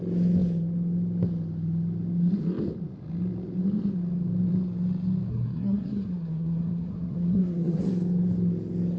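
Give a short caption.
Powerboat engines running hard through rough inlet waves.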